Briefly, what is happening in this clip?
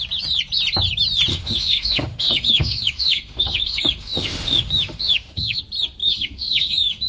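A box full of young domestic chicks peeping without pause, many short high calls overlapping, with soft low knocks underneath.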